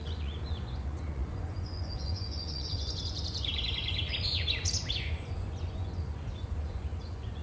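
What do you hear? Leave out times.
Birds singing over a low, steady background hum.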